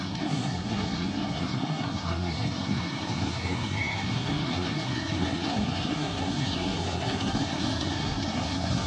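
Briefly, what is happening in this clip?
Malkit 997 combine harvester running steadily as it cuts wheat.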